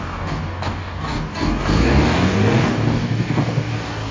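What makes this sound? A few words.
truck engine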